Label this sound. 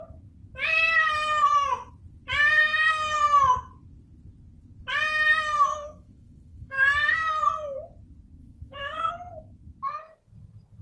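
cat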